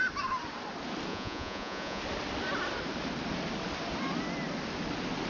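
Whitewater river rapids rushing around an inflatable raft: a steady, loud noise of churning water. A person's short high shout rises and falls right at the start.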